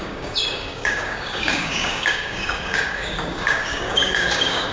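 Table tennis ball clicking in a rally, struck back and forth off rubber bats and bouncing on the table: about ten sharp ticks at roughly two a second.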